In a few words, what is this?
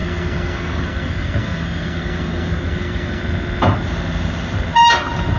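excavator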